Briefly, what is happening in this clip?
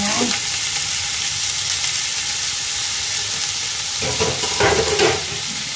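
Chicken, onion and garlic sizzling steadily in a frying pan, with a wooden spatula stirring, scraping and knocking against the pan.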